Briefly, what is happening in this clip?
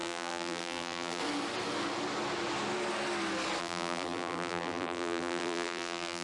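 A pack of 410 sprint cars with 410 cubic-inch V8 engines racing at speed, several engines heard together at once. Their pitch wavers up and down as the cars pass by.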